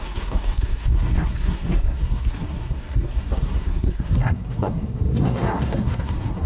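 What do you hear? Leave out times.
Hoofbeats of ridden horses cantering over grass pasture, heard from the saddle of one of them.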